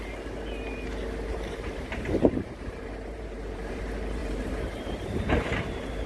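A boat's engine running with a steady drone, wind buffeting the microphone, and a few sharp pops, the loudest about a third of the way in.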